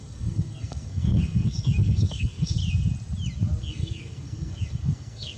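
A run of short, high, downward-sliding chirps, roughly two a second, over an uneven low rumble.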